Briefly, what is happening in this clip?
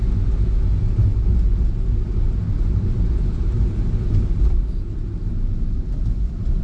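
Car driving, heard from inside the vehicle: a steady low rumble of road and engine noise.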